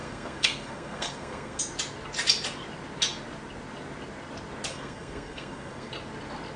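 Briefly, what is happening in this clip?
A person chewing shrimp close to the microphone.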